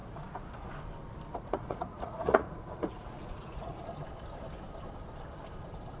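A few sharp clicks and knocks from hands handling the lower radiator hose and the parts around it, the loudest about two and a half seconds in, over a low steady background noise.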